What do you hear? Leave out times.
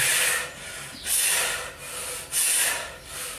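A man breathing hard in a steady rhythm while exercising.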